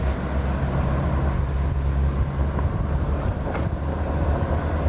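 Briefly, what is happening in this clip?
Vehicle engine and road noise.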